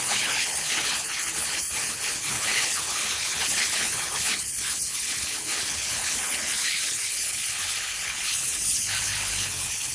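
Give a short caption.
Pressure-washer jet spraying water against a car's side panels and wheel, a steady hiss of spray.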